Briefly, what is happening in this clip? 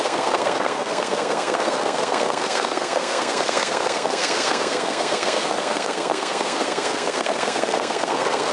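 Wind rushing over a roof-mounted camcorder's microphone as the car drives at road speed: a steady, rough rushing noise with scattered small crackles, mixed with road noise.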